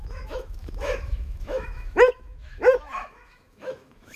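Dogs barking, a run of short barks about two a second.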